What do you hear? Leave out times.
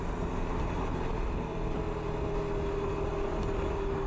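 Suzuki Burgman 400 single-cylinder scooter riding at cruising speed: steady engine drone under wind and road noise.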